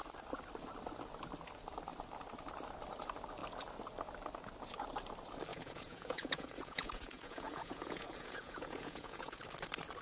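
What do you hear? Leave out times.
Bats chittering.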